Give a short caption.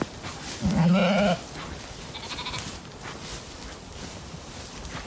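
Zwartbles sheep bleating.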